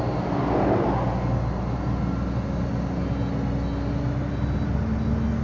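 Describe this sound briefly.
Diesel engines of a CAT hydraulic excavator and a dump truck running as the truck reverses into place.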